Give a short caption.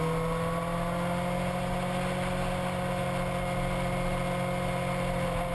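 Motorcycle engine running at a steady cruising speed under a rush of wind and road noise.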